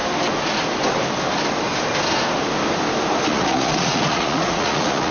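Electric light-rail trolley car running along the track: a steady rumble of wheels on rail with clicking over the rail joints, swelling a little about three and a half seconds in.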